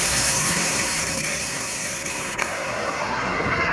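A large sightseeing coach's diesel engine running at low speed, a steady low rumble with road and air noise, easing off a little about halfway and growing again near the end.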